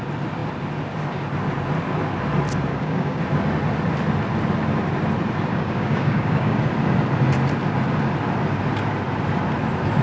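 Pontiac 301 V8 engine of a 1979 Firebird Esprit, heard from inside the cabin, running smoothly as the car moves off. It gets louder near the end as the car accelerates.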